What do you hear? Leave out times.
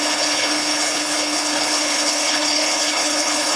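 CNC router spindle running steadily as its bit carves relief into MDF board: a constant whine over continuous cutting noise.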